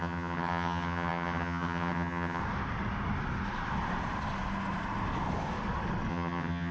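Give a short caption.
Road traffic, cars and trucks, passing close by on a busy multi-lane road, mixed with steady wind rushing over the microphone of a camera mounted on a moving bicycle.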